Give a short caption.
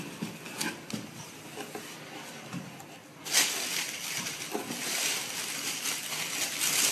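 A few light knocks as a cardboard shoebox is handled.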